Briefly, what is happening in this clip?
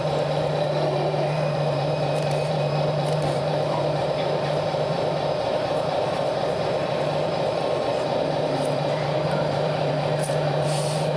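Radio-controlled Wedico CAT 966G wheel loader model running, giving a steady mechanical hum from its drive and hydraulics.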